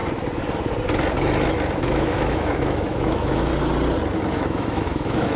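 Motorcycle engine running steadily at low trail speed, its pitch wavering a little with the throttle, along with some rattle and wind over rough dirt.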